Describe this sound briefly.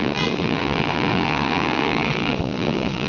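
Highway traffic of heavy goods trucks and other vehicles driving up the road, a steady loud rumble of engines and tyres, with wind buffeting the microphone.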